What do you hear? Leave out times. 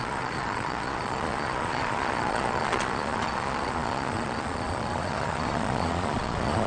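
Car door of an SUV opened and shut with a few clicks and knocks.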